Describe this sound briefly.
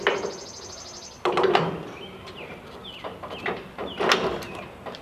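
Clunks and knocks of a gas string trimmer being lifted onto and set into metal Equipment Defender trimmer racks on a trailer.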